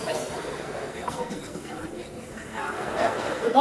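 Indistinct chatter from the audience in a large hall, with a man's voice starting to speak near the end.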